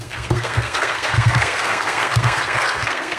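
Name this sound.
applause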